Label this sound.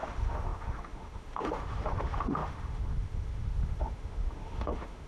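fish splashing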